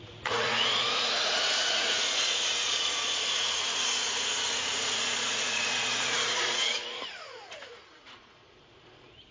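Electric miter saw cutting wood: the motor spins up with a rising whine, the blade runs through the board for several seconds, then the trigger is released and the blade winds down with a falling whine.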